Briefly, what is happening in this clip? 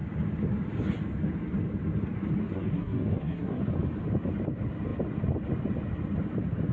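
Cabin noise inside a moving vehicle on an unpaved road: a steady, loud rumble of engine and tyres with continual small knocks and rattles from the rough surface.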